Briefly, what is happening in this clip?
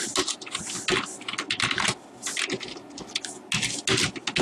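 Typing on a computer keyboard: irregular keystrokes.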